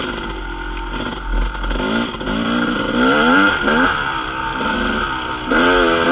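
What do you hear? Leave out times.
Dirt bike engine revving up and down again and again as it is ridden along a dirt trail, its pitch climbing with each throttle opening and dropping off between.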